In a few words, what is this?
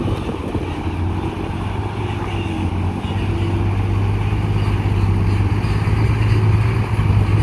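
truck engine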